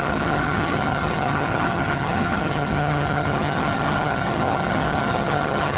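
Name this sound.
level crossing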